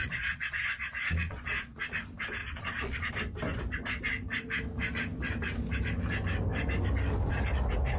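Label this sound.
duck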